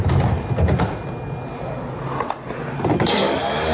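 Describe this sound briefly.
Skateboard wheels rolling over concrete.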